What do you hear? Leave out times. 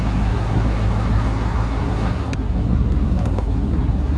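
A vehicle engine idling, a steady low hum.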